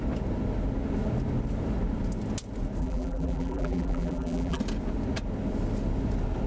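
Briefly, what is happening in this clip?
Steady low rumble of a car driving on a snow-covered highway, heard from inside the cabin: engine and tyre noise on snow, with a few faint ticks here and there.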